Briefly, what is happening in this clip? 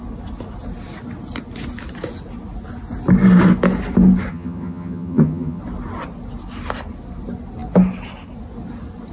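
Hands handling a cardboard iPhone box: faint rubbing and sliding of fingers on the box.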